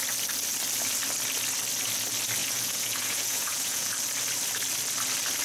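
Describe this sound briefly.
Battered whole fish deep-frying in a wok of hot oil: a loud, steady sizzle dense with tiny crackles.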